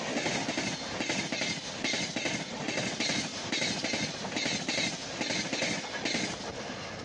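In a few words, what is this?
train horn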